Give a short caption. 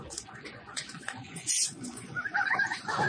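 Footsteps in flip-flops crunching and rustling over litter and dry debris.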